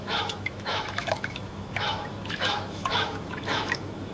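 Hibiscus drink (sobolo) scooped up in a plastic cup and poured back into a metal cooking pot, making a series of splashes about every half second as it is mixed to dissolve the sugar.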